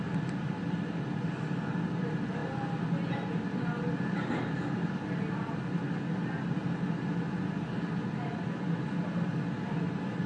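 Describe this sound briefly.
Strong wind blowing across open snow, a steady low rumble that hardly rises or falls.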